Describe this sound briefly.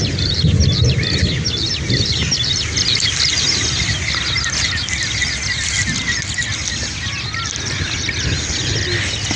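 Open-field ambience of many small birds chirping continuously over a low rumble.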